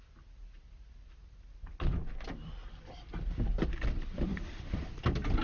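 Car door opened about two seconds in, then a string of clunks and rustling as the driver climbs into the seat and handles his keys, heard from inside the cabin.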